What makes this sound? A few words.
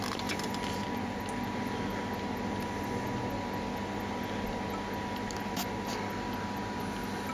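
hum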